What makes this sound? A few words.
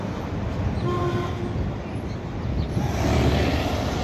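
city bus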